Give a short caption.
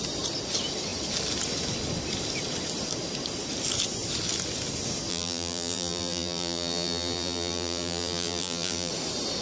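Natural ambience: a steady high insect hum over a low hiss, with a few short clicks and rustles.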